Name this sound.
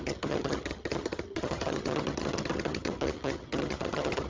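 firecrackers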